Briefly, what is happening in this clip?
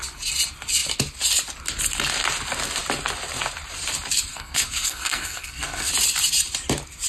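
Hands crumbling and squeezing pink gym chalk, powder and broken blocks, making soft powdery crunches and irregular sharp crackles as the chunks break apart.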